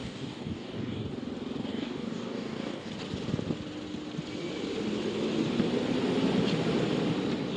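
Street traffic noise with a car engine running close by as an SUV pulls away, getting louder in the second half.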